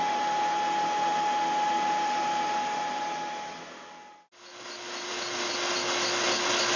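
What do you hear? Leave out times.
Cutter grinder's spinning diamond wheel grinding carbide inserts: a steady whirring hiss with a motor whine.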